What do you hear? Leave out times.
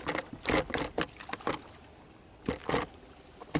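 A tilapia flopping in a clear plastic tub, its body and tail slapping the plastic in irregular runs of sharp taps and knocks.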